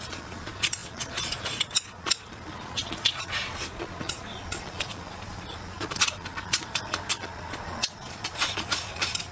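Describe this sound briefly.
Close-miked eating sounds: chewing and wet mouth smacks in quick, irregular clicks, with utensils tapping against a bowl.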